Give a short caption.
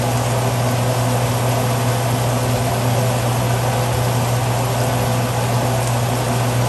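Eel pieces frying in a cast-iron skillet: a steady sizzle over a steady low hum.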